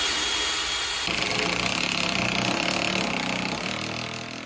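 Cordless drill running under load against the wooden deck framing. Its sound changes about a second in to a deeper, rapidly pulsing note, then fades away near the end.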